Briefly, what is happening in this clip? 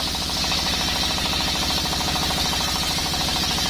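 Stationary diesel engine running steadily, driving a table circular saw whose blade rips through hard coconut-palm wood.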